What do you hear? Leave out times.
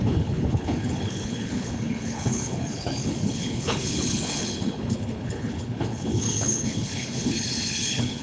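Passenger train coaches rolling slowly past along a platform as the train pulls out, with a steady rumble, wheels knocking over rail joints, and intermittent high-pitched wheel squeal that comes and goes several times.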